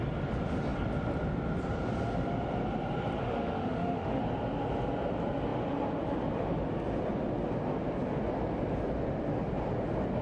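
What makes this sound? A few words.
train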